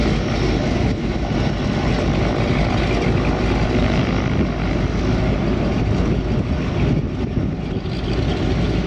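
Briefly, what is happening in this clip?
de Havilland Canada DHC-6 Twin Otter's twin Pratt & Whitney PT6A turboprops running steadily with propeller drone as the floatplane taxis on the water.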